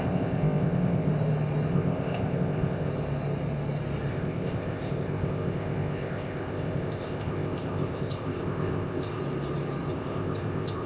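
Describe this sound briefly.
A string of clicks and knocks.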